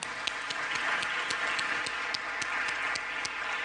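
Audience applauding; the clapping sets in suddenly and keeps up evenly.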